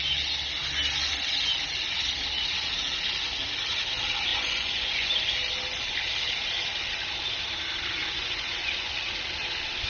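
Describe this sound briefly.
Water from a garden hose wand running into a plastic five-gallon bucket, a steady rush as the bucket fills to mix a fertilizer solution.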